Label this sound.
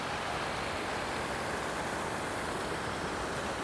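ambient noise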